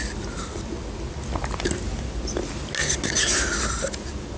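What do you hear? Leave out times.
Yogurt being eaten with a metal spoon from a small plastic cup: scattered sharp clicks and mouth smacks of the spoon against the cup and lips.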